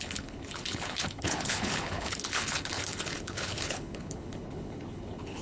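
Crinkling of a clear plastic wrapper as a pack of peanut butter sandwich crackers is opened and a cracker pulled out, in quick irregular crackles that die down about three and a half seconds in.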